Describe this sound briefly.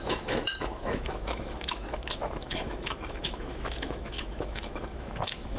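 Chopsticks clicking and scraping against a ceramic rice bowl in rapid, irregular clinks as rice is shovelled into the mouth, with chewing mixed in.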